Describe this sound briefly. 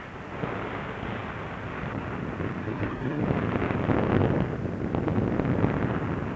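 Burning airship wreckage on an old newsreel soundtrack.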